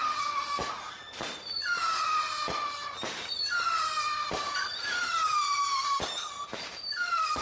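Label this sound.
firework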